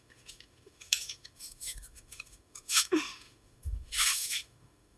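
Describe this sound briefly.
Handling noises as plush toys and small props are moved about by hand: scattered knocks, light clinks and rustles.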